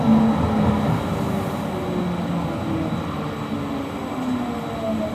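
Siemens Combino low-floor tram running on its track, heard from the driver's cab: a steady rolling rumble with several humming tones from the electric drive. Near the end one tone falls steadily in pitch.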